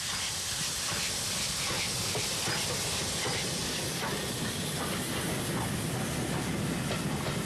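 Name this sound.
steam train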